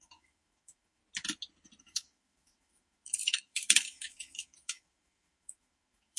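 Scattered clicks and light taps of a hand tool and screws against a Stihl 017 chainsaw's housing as the engine is screwed down, with a busier run of clicks about three to four seconds in.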